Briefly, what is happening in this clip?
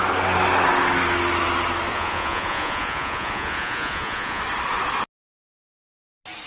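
A motor vehicle passing close on a road.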